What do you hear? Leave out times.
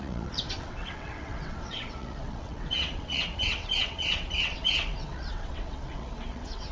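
Backyard birds calling: scattered short calls.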